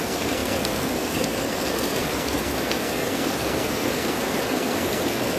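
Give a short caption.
Heavy rain pouring steadily onto thick leafy vegetation: an even, dense hiss peppered with the patter of countless drops, with no let-up.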